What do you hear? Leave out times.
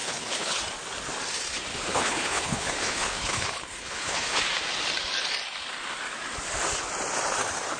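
Skis hissing and scraping over packed snow, mixed with wind rushing over the microphone, swelling and easing in waves.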